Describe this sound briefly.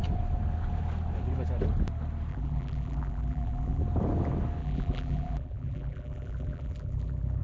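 A fishing boat's engine running steadily, its pitch stepping up and down slightly now and then, with wind buffeting the microphone.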